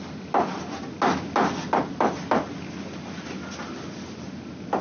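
Chalk writing on a chalkboard: six short, sharp chalk strokes in quick succession over about two seconds as a number is written.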